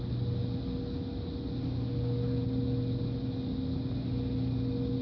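Steady machine hum: a low drone with a few even, unchanging tones over a constant background noise.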